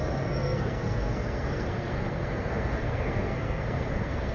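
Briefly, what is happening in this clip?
Steady rushing of a river's current, with a low rumble.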